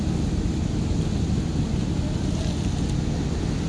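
Steady low rumble of wind buffeting the microphone outdoors, with no distinct events.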